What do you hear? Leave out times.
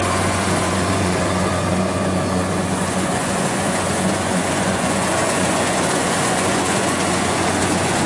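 Kubota DC93 combine harvester running steadily and loudly: a low diesel engine drone under a dense mechanical rush from the working machine.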